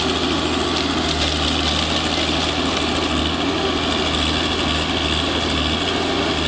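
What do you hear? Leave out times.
Diesel engine of a Valmet 921 forest harvester running steadily with a low, even drone.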